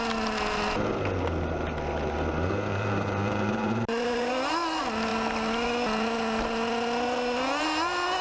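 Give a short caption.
Radio-controlled car's motor running at high revs, heard from a camera riding on the car.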